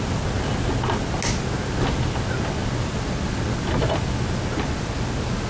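Plastic LEGO-style building bricks handled and snapped together: a few sparse, sharp plastic clicks, the sharpest about a second in and a small cluster about three and a half seconds in, over a faint steady room hum.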